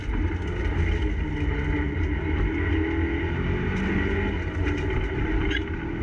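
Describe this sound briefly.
Mitsubishi Lancer Evolution IV's turbocharged four-cylinder engine heard from inside the cabin, driven hard: the engine note climbs and drops again and again as it is taken through the gears, over a heavy rumble, with a few sharp clicks.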